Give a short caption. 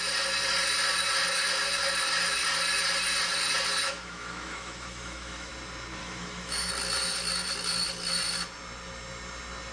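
Power grinder running steadily, with bursts of harsh grinding each time the hook of a wire retaining ring is pressed against it.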